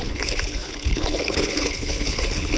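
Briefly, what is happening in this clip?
Mountain bike riding fast down a rough, rocky dirt trail.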